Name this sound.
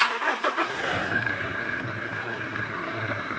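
car engine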